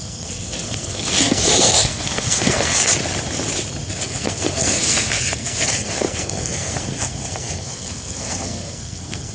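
Handling noise: soft, uneven rustling and scattered small clicks from a hand moving close to the microphone, loudest about one and a half seconds in.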